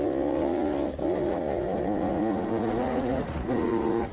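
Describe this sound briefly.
Motocross dirt bike engine recorded on board.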